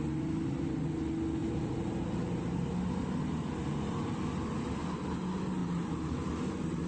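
Komatsu HD785 mining haul truck's diesel engine running steadily as the truck drives past, a deep, even drone that holds its pitch throughout.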